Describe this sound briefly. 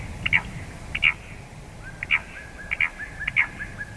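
Off-camera birds calling: short, harsh calls from a nutcracker, often given in pairs.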